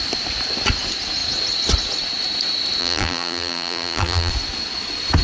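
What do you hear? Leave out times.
A steady, high-pitched insect drone.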